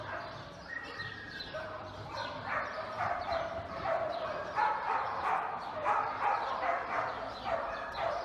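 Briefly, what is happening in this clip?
Dogs barking repeatedly, over people's voices.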